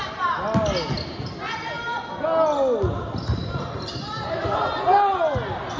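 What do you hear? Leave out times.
A basketball bouncing on a hardwood gym floor.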